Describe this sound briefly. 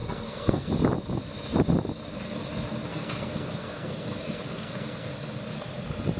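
Steady hiss and hum from a simmering 15-inch-gauge steam locomotive while it is turned on a hand-pushed turntable, with irregular low rumbles and clunks throughout.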